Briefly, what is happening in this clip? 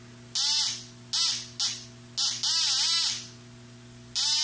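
Homemade MkII pinpointer metal detector sounding its alert tone in seven short bursts, each a warbling high tone that dips and rises in pitch, as a coin is passed near its search coil: the detector is picking up the metal.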